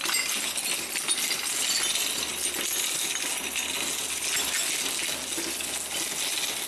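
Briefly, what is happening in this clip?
Industrial twin-shaft shredder crushing a glazed ceramic figurine: dense cracking and clinking of ceramic shards against the steel cutter discs.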